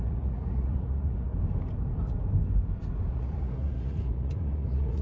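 Steady low rumble of a car's tyres and engine heard from inside the cabin while driving at speed.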